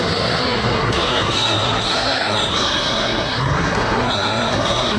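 Basketball dribbled on a hardwood gym floor during a pickup game, with many short, high-pitched squeaks of sneakers on the court, all in the echo of a large hall.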